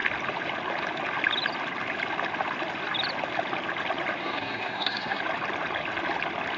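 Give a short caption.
Gently flowing water trickling and splashing steadily.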